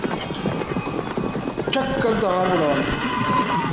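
Horses galloping away with a cart: a rapid, dense clatter of hoofbeats, with a single sharp crack near the middle.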